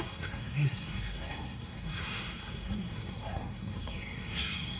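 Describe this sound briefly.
Steady high-pitched drone of insects in the surrounding forest, with a few short faint chirping calls scattered through it.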